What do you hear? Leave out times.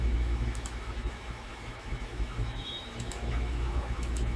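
Computer mouse clicking: about a dozen irregularly spaced clicks over a faint steady low hum.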